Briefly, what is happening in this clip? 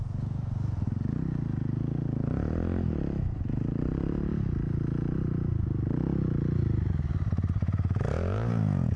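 Single-cylinder dual-sport motorcycle engine being ridden through sand.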